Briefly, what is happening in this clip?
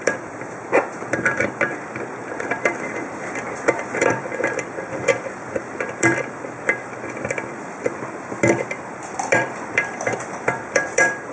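Steel hook pick working the pins of a Thomée oval pin-tumbler cylinder held under light tension.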